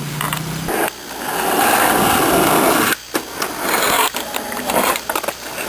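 A steady low hum for about a second. Then skateboard wheels rolling on asphalt, growing louder, a sharp clack as the board hits a wooden box ledge, and the board sliding along the box, with a few more clacks of the board after it.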